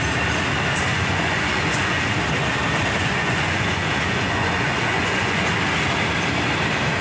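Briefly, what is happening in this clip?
Freight train of open-top wagons rolling past close by: a steady, loud rumble of wagon wheels running on the rails, unbroken throughout.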